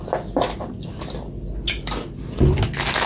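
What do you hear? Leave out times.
Thin, crunchy snack sticks being bitten and chewed, with sharp snapping crunches scattered through.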